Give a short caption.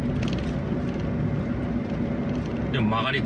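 Steady road noise of a car driving, heard inside the cabin: an even low rumble of tyres and engine at constant speed.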